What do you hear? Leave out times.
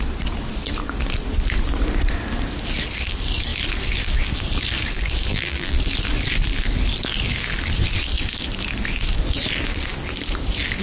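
Close-miked hands rubbing and squeezing together with a cosmetic product, giving a steady stream of small sticky clicks and crackles.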